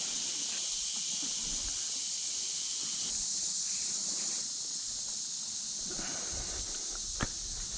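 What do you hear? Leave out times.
Steady high-pitched drone of an insect chorus in marsh reeds.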